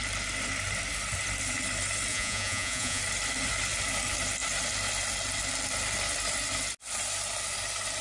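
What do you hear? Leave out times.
Raw beef cubes sizzling in hot oil in a pot as pieces are added one at a time: a steady frying hiss.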